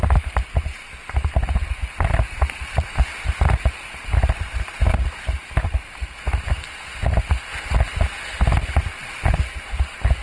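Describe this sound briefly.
River rapids rushing and splashing against the bow of a racing kayak, heard from a camera on the bow, with many irregular low thumps of water and wind against the microphone.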